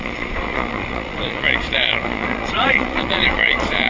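Roller coaster train climbing the lift hill: a steady low rumble with wind on the camera's microphone, and indistinct riders' voices from about one and a half seconds in.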